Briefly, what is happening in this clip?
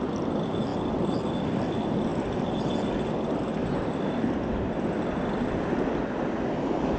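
Mountain river white water rushing over rocks, loud and steady.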